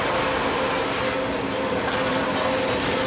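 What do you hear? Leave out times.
Steady hum of workshop machinery, an electric motor running with a constant pitched drone over a rumble.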